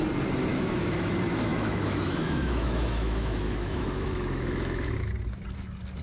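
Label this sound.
snowmobile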